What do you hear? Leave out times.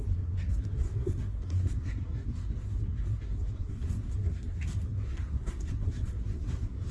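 Newborn puppies suckling at their mother: many small wet clicks and smacks over a steady low rumble.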